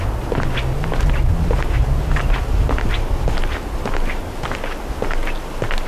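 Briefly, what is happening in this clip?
Footsteps on a wooden plank boardwalk, a steady walking pace of sharp knocks on the boards.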